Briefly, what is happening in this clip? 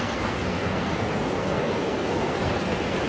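A train running past on the rail line, its wheels rolling over the track.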